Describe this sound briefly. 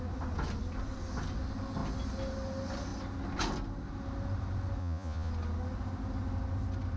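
Tracked excavator's diesel engine running steadily under load while digging, heard from inside the cab, with a thin whine that wavers in pitch.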